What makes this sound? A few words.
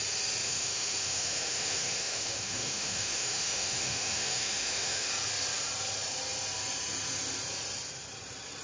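air tool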